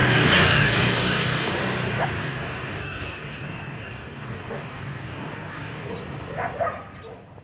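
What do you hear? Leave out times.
A motor vehicle passing by.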